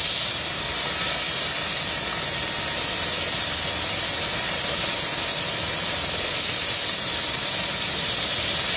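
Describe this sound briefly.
Airbus H135 air ambulance helicopter running on the ground, its turbines and spinning rotor making a steady noise with a high turbine whine.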